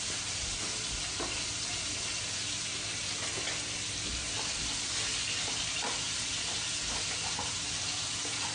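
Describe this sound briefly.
Meat frying in a skillet on a gas burner, a steady sizzle throughout.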